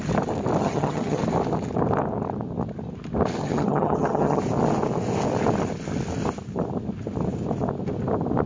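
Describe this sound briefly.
Wind buffeting the microphone: an uneven, gusting rumble and hiss that never lets up.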